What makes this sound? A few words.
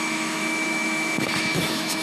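room tone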